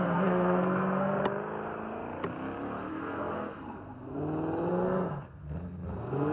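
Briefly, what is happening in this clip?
Dodge Challenger R/T's 5.7-litre Hemi V8 revving hard during a burnout, its pitch climbing and dropping over and over as the rear wheels spin.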